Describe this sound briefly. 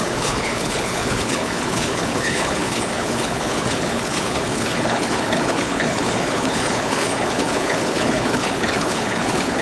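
Ice-cream-bar wrapping machine running at speed: a steady mechanical whir of rollers and wrapper film with fast, irregular ticking.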